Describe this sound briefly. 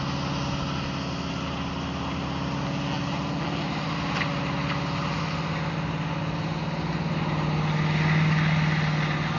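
Pickup truck engine held at high, steady revs while the rear tyres spin in a smoky burnout, with a hiss of tyre spin underneath.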